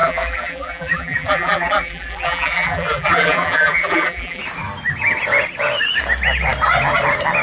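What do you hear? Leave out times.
A flock of domestic geese honking and calling, many short calls overlapping almost without pause.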